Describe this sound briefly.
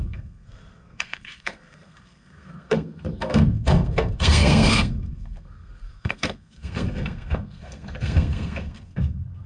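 A cordless driver runs in short bursts, driving screws to fasten a replacement condensate pump.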